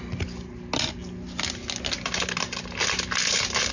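Trading cards and packaging being handled on a tabletop: a sharp tap about a second in, then a run of crinkling and rustling clicks that thickens near the end.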